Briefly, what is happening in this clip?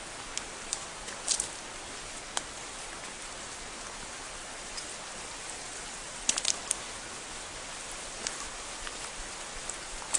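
Temperate rainforest ambience: a steady, soft, rain-like hiss with a few scattered light ticks at irregular moments.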